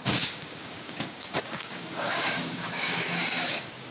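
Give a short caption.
Breathing close to a handheld phone's microphone.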